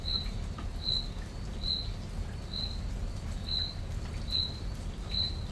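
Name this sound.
insect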